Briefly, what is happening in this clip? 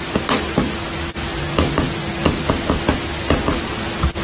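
Light finger taps on the lower edge of an Acer Chromebook Spin 513's glass trackpad, each tap giving a sharp click: the pad's bottom edge is loose.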